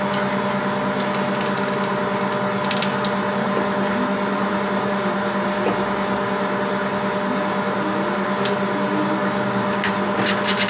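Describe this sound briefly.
Steady electrical hum made of several held tones.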